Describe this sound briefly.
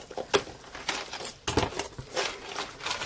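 Rustling and crinkling with irregular small clicks as tangled costume-jewelry earrings are pulled free of their packing.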